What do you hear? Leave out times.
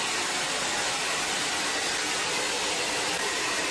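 Automatic zinc spray machine spraying.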